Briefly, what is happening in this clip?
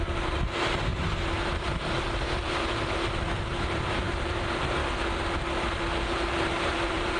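Wind buffeting the microphone over the steady hum of the parked track geometry train's onboard machinery.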